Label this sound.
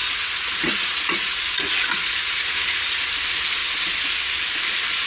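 frying food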